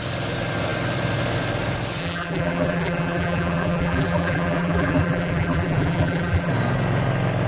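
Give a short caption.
Engines running: a low engine rumble first.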